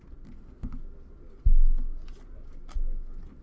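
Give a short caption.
Trading cards and a clear plastic card sleeve handled by hand: light rustles and small clicks.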